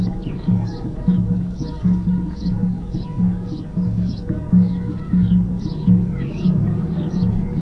Community Centre, Tissardmine, Marokko - Moroccan Berber Wedding
Recorded with Sennheiser ME66, Mono